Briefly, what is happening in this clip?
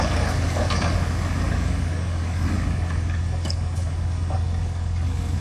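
Heavy diesel engine of earthmoving machinery running steadily at a low pitch.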